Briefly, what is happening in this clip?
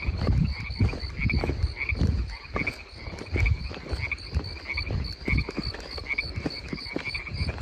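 Frogs calling steadily by the water, a fast run of short repeated notes that never lets up, with the low thuds of footsteps on a dirt bank underneath.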